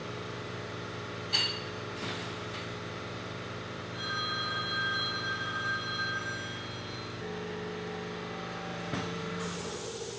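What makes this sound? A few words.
screen printing press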